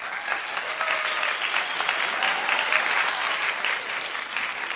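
Crowd applauding: the dense clapping of many hands, starting suddenly out of silence.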